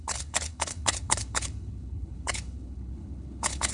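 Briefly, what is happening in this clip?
Sharp clicks in quick clusters.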